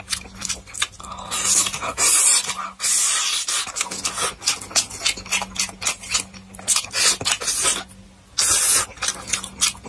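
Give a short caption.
Close-miked mukbang eating sounds: wet chewing and lip-smacking on stewed pork ribs, glass noodles and rice, a dense run of quick irregular clicks with short noisy slurps and breaths in between.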